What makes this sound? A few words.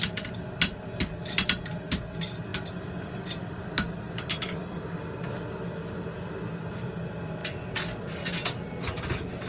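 hammer and anvil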